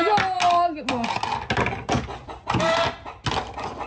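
Plastic toys clacking and knocking on a wooden tabletop in a string of quick, irregular taps. A short high-pitched voice is heard at the start and briefly again about three seconds in.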